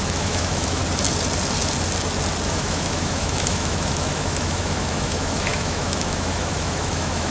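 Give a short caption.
Steady sizzling of pork-belly and green-onion-kimchi fried rice on a hot grill pan, over a low hum, with a few faint taps of the spatula or chopsticks.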